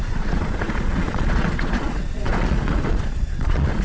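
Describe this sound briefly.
Mountain bike riding fast down a dirt trail, heard from a camera on the bike or rider: steady wind rumble on the microphone over tyres rolling on dirt, with frequent clicks and rattles from the bike over bumps.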